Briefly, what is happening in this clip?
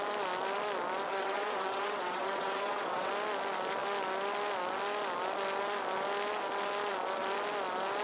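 Parrot Disco fixed-wing drone's electric motor and rear propeller, heard from on board: a steady, high whine whose pitch wavers slightly up and down, over a constant hiss.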